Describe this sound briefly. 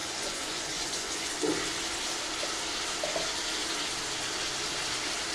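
Steady sizzling of an onion and tomato base frying in a pan after pieces of elephant foot yam have been added. A few soft knocks come through the sizzle.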